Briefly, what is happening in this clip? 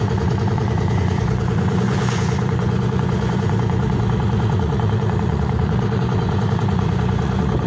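Fishing boat's engine running steadily at an even pitch.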